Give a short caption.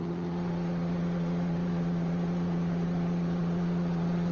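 Steady hum of an HDPE butt-fusion machine's hydraulic power unit running, slowly growing louder as the hydraulic valve lever is worked to release the carriage from the fused pipe joint.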